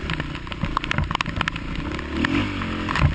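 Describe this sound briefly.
Dirt bike engine revving up and easing off over and over as it is ridden along a rough trail, its pitch rising and falling. Frequent sharp knocks and rattles come from the bike jolting over the ground.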